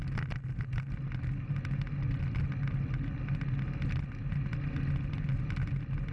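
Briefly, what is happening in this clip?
Steady wind rush on the microphone of a camera mounted on a moving road bike, with tyre and road rumble underneath, unchanging throughout.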